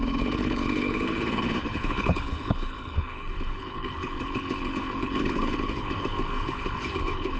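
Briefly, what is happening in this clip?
2020 KTM 300 XC-W TPI's single-cylinder two-stroke engine running as the dirt bike is ridden, its revs rising and falling with the throttle.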